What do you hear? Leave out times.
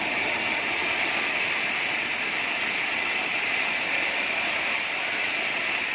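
Band-saw mill running steadily through a squared acacia beam.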